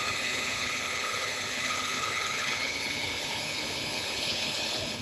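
Magnetic drill press motor running with a steady, many-toned whine, its twist bit working in a steel plate through a drill-jig bushing; the sound drops away a little after five seconds.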